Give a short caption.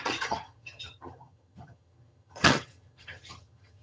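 A dog mouthing and nosing a rubber chew toy.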